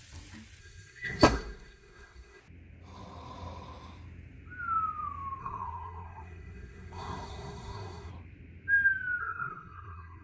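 Mock snoring, twice over: each time a rasping breath in, then a whistle that falls in pitch on the breath out. A sharp click about one and a half seconds in comes before it.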